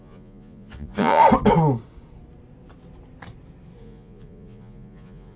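A man coughs twice in quick succession about one and a half seconds in. A few faint clicks of trading cards being handled sound around it.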